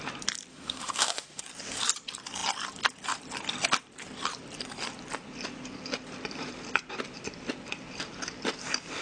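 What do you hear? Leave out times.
Close-miked chewing and biting of sweet-and-sour shrimp in glutinous rice batter: wet mouth sounds with frequent small crunches and clicks, the batter gone soggy and less crisp than usual. A steady low hum runs underneath.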